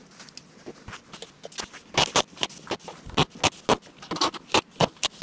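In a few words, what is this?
building wrap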